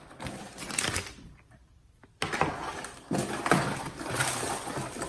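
Clear plastic packaging rustling and crinkling as a cable is handled and unwrapped, in irregular stretches with a brief quiet pause about one and a half seconds in.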